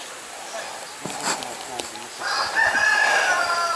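A faint, drawn-out animal call, held about a second and a half, starting about two and a half seconds in. Two short clicks come before it.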